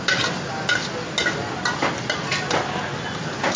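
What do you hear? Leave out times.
A metal spatula clanking and scraping against a wok in quick, irregular strikes over a steady sizzling hiss.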